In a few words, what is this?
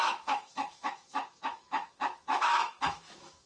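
chicken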